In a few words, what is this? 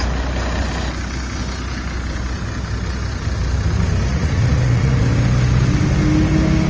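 diesel engine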